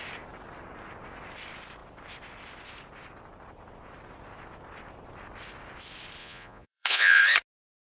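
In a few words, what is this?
wind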